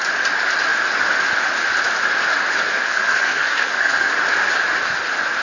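Heavy tropical-storm rain falling in a steady hiss, driven by gusty wind.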